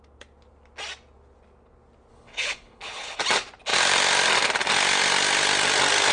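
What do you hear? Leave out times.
DeWalt DCF887 20V XR cordless impact driver tightening the screw of a worm-drive hose clamp on a coolant hose. After some light clicks of handling come a few short trigger blips.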